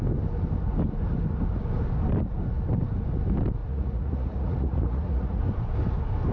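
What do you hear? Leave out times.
Heavy wind buffeting the microphone of a road cyclist riding at about 39 km/h: a loud, steady rumble.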